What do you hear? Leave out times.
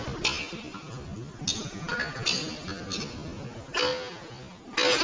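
Pro kick scooter clacking on asphalt: a string of sharp clicks and knocks at irregular intervals.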